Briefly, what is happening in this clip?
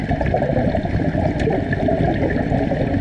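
Scuba regulator exhalations heard underwater.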